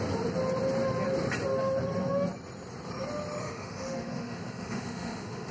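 Cabin noise inside a Volvo 7000A articulated city bus on the move: steady engine and road rumble with a thin, slightly rising whine. About two seconds in, the whine stops and the whole sound drops noticeably quieter.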